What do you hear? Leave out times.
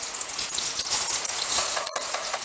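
Sliced garlic sizzling and crackling in hot oil in a pan as it golden-fries into garlic chips.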